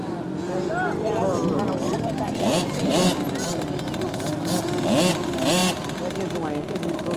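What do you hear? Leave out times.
Small youth dirt-bike engines idling and running at low speed, with people talking over them.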